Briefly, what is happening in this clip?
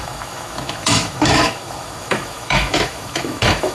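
Clinks and knocks of a ceramic plate on a wire steaming rack being set down into a wok.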